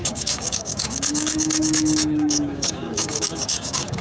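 A steel file scraping back and forth across the tip of a cow's horn in rapid strokes, several a second, as the horn is trimmed. A single steady tone is held for nearly two seconds in the middle.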